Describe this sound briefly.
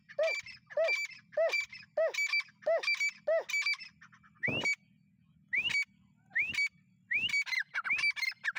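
Grey francolin (teetar) calling loudly.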